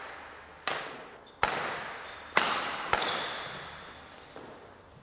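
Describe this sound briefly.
Badminton rally.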